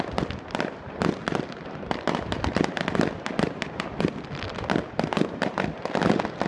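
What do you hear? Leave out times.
Fireworks display going off in a dense, continuous barrage of bangs and crackles.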